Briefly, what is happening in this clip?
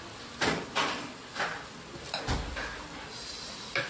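A hand mixing thick gram-flour (besan) paste in a steel bowl.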